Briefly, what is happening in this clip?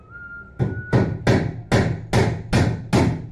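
Hammer driving nails into wooden framing.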